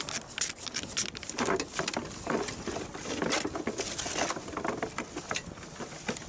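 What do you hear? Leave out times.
DN iceboat's steel runners rattling and chattering over the ice, carried through the hull to a boat-mounted camera: a dense, unbroken clatter of clicks and knocks.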